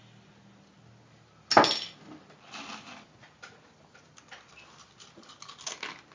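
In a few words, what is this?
glass bottle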